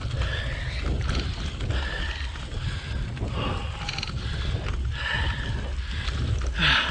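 A cyclist breathing hard after climbing a hill, breaths coming roughly once a second, over a steady low rumble of wind on the microphone.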